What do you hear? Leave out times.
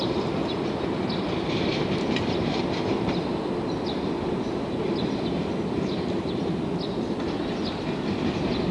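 DE10 diesel-hydraulic locomotive running light, its V12 diesel engine running steadily as the locomotive moves slowly away across the yard tracks.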